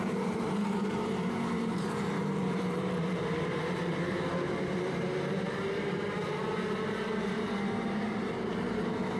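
A pack of four-cylinder mini stock race cars running laps on a dirt oval, several engines sounding together. Their pitches rise and fall a little as the cars go through the turns and down the straight.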